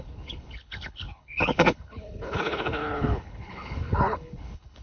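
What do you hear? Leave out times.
Cormorants calling: a few drawn-out calls.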